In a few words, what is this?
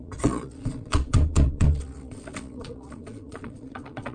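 kitchen prep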